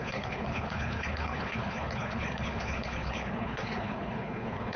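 Metal spoon stirring a thin sauce in a small ceramic bowl, knocking against the bowl in light, irregular clinks and ticks.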